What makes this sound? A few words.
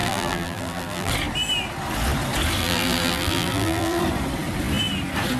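truck engine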